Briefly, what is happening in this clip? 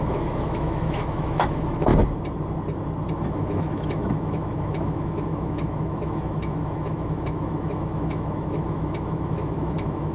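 Semi truck's diesel engine running steadily, heard from inside the cab.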